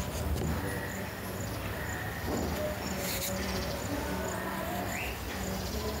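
Pencil scratching faintly on paper as a drawing is sketched, with a couple of light taps.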